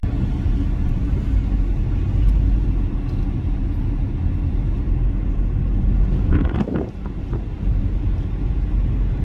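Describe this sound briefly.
Steady low rumble of road traffic.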